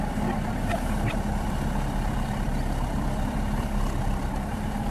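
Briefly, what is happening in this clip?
JCB 3DX backhoe loader's diesel engine running steadily as the rear backhoe digs soil, with a few sharp knocks now and then from the working arm and bucket.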